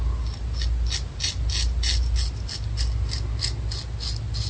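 Ever Ready 1914 single-edge safety razor scraping through lathered stubble in short, quick strokes, about three a second, faint.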